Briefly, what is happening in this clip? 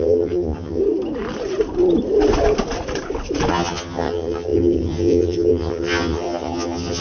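Many domestic pigeons cooing over one another without a break, with scattered short flutters and claps of wings.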